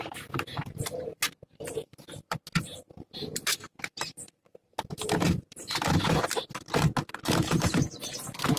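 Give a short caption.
Irregular plastic clicks, knocks and rattles as a Suzuki Mehran's instrument cluster is worked loose from the dashboard and handled.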